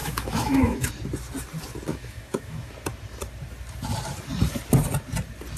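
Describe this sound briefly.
A fabric sheet rustling as it is pulled off a cardboard box.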